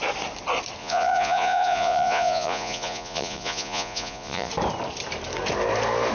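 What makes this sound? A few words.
rooster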